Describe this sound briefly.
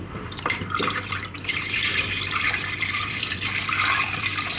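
Water pouring and splashing into a bucket, with a few sharp knocks and a faint steady low hum underneath.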